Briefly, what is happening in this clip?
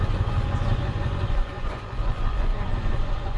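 Ford OBS pickup's 7.3 Powerstroke turbo-diesel V8 running at low speed as the truck crawls away over a rocky trail.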